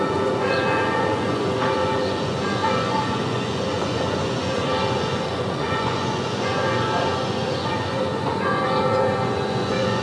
Chemin des Sablons, La Rochelle, France - semi distant bell tower and resumption of construction site this morning
semi distant bell tower and resumption of construction site this morning
ORTF DPA4022 + Rycote + Mix 2000 AETA + edirol R4Pro